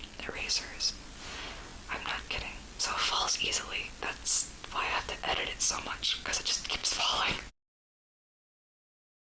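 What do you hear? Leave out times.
A woman whispering steadily close to the microphone, breathy syllables with sharp hissing 's' sounds.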